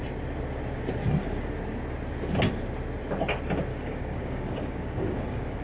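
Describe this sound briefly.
A heavy vehicle's engine idling in a steady low rumble, with a handful of short metal clanks.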